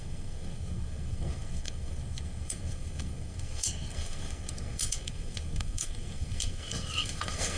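Metal hand-held eyelet punch being worked, giving sharp clicks and clacks at irregular intervals, the loudest about four and a half seconds in, with a short hiss near the end.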